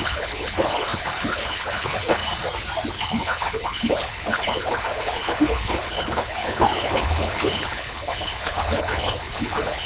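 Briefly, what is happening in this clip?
Water trickling and splashing with small clinks of kitchenware, over a steady high-pitched hum.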